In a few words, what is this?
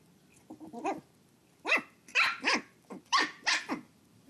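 dog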